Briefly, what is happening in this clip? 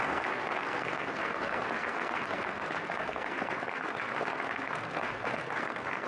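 A roomful of people applauding together, dense and steady clapping.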